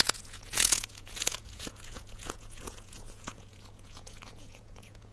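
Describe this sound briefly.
A cat biting and chewing a small dried fish, with crisp crunches.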